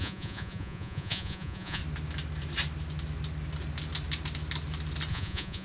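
Light, irregular clicking and crinkling of small objects being handled at a desk, over a steady low electrical hum.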